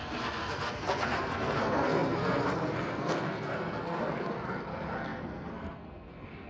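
A pair of fighter jets flying over: loud jet engine noise that is strongest one and a half to two and a half seconds in, then fades away over the last couple of seconds.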